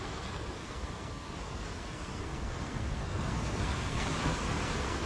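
Sea surf washing steadily, swelling a little about three and a half seconds in, with wind rumbling on the microphone.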